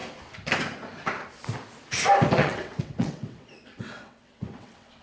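Actors' grunts and scuffling in a staged fight: a rapid series of short thumps and effortful grunts, thinning out and going quieter for the last second or so.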